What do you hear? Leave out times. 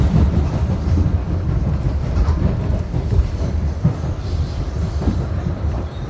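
R68A subway car running at speed, heard from inside the car: a steady low rumble of wheels on rail.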